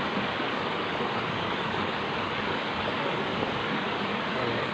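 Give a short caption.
Small stream pouring over a low drop, a steady, even rush of water.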